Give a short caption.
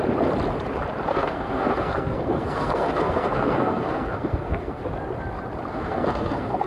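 Wind buffeting the microphone over choppy sea water.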